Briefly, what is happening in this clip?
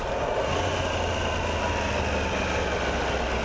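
Yamaha YZF-R1M's inline-four engine idling.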